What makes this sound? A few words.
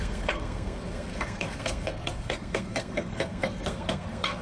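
hammer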